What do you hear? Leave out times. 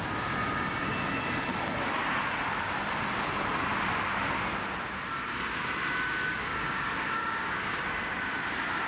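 Emergency ambulances driving through city traffic with their two-tone sirens sounding, alternating steady pitches over the engine and tyre noise.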